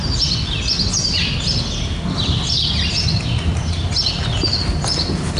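Small birds chirping repeatedly in short chirps that fall in pitch, over a low, even rumble.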